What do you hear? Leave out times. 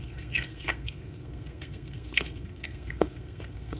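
A ferret crunching dry kibble pellets.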